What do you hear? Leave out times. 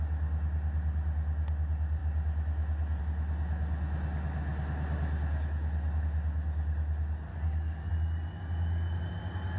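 Diesel freight locomotives running with a deep, steady engine rumble.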